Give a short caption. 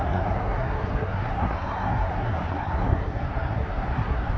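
Steady low rumble of a moving vehicle's engine and tyres, mixed with wind noise buffeting the roof-mounted microphone.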